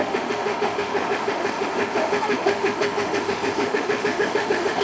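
Diesel engine of a 15-inch gauge miniature railway locomotive running steadily as it hauls its coaches at low speed, a steady hum with a rapid regular beat.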